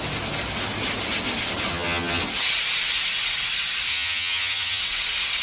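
Steady hiss of food cooking on a kitchen stove. It thins to a higher hiss about halfway and cuts off suddenly near the end.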